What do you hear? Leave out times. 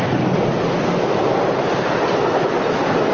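Diesel passenger train going by: first the rumble of the locomotive and wheels.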